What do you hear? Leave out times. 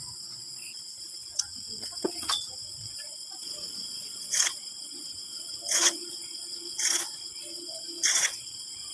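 A few light metal clicks over a steady high chirring.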